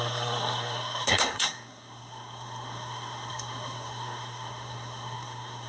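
Freshly regreased motor of a vintage McGraw Edison New Home box fan running without its blades, a steady electrical hum. A couple of sharp clicks about one and a half seconds in.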